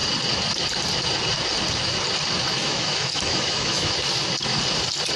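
Steady background hiss with scattered small clicks and smacks from people eating with their hands and chewing.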